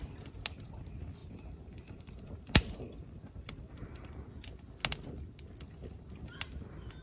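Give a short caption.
Wood campfire crackling: irregular sharp snaps and pops over a low rush of flames.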